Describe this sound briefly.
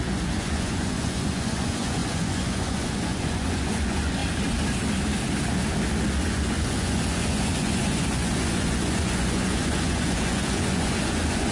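Freight train wagons (tank cars, boxcars and gondolas) rolling past close by: a loud, steady rumble of wheels on rails.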